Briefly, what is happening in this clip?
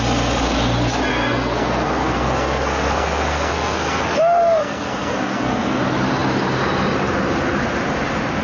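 Tour coaches driving past one after another, their diesel engines running with road noise, and horn toots among them.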